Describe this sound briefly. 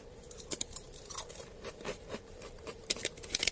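Scattered sharp clicks of a computer mouse and short bursts of rustling from hands working at a desk, over a faint steady hum.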